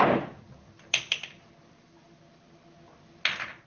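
Pool break shot: a sharp clack as the cue ball is struck and drives into the racked object balls. Then two quick clicks about a second in as the balls knock together, and another knock near the end.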